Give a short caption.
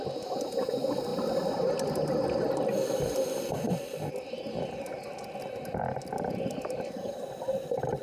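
A scuba diver breathing underwater through a regulator.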